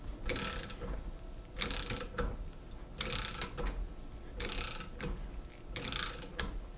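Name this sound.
ratchet wrench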